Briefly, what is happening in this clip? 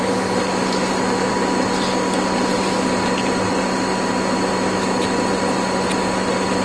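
Steady machine hum and hiss.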